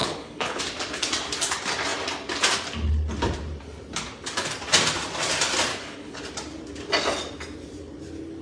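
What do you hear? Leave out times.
Kitchen cupboard being rummaged through: a run of clattering clicks and knocks as things are moved about on the shelf.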